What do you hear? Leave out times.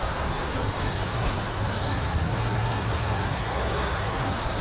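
Outdoor background: a steady low rumble under a steady high insect drone.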